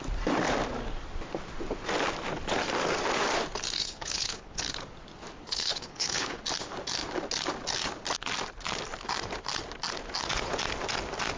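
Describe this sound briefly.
Fish scales being scraped off with the serrated edge of a palmyra palm stem (karukku mattai), in repeated scraping strokes.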